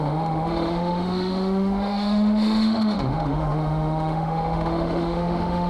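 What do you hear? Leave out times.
Lada VFTS rally car's four-cylinder engine heard from inside the cabin, pulling hard under full throttle.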